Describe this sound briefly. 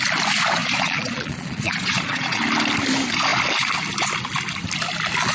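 Shallow muddy water splashing and sloshing irregularly as several children wade through it and rummage with their hands.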